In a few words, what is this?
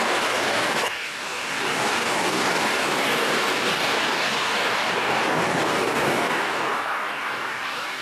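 waves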